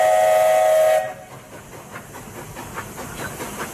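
Steam whistle of the Walt Disney World Railroad locomotive 'Walter E. Disney' blowing a loud chord of several tones, cutting off sharply about a second in. Then a quieter rhythmic beat from the steam train rolling past.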